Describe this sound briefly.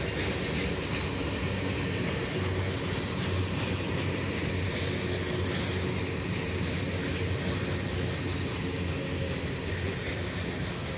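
Cars of a CSX manifest freight train rolling steadily past at close range: steel wheels running on the rails.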